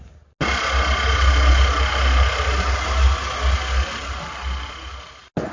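Wind buffeting the microphone on a moving scooter, a heavy fluctuating rumble with a steady hum of several tones over it. It starts abruptly about half a second in and cuts off just before the end.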